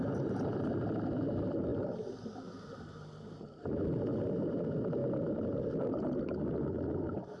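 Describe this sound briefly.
Scuba diver breathing through a regulator, heard underwater.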